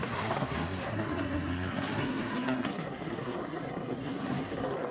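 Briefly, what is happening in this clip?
Vehicle engine running, heard from inside the vehicle, its pitch wavering slightly.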